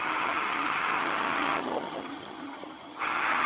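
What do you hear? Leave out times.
Fire engine driving past.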